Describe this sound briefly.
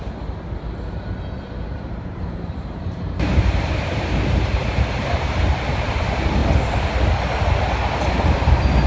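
Steady low rumble with a hiss, like a vehicle running.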